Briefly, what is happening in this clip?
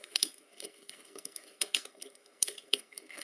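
Plastic parts of a Polaroid Vision camera clicking and tapping at irregular intervals as they are handled and pried apart during disassembly.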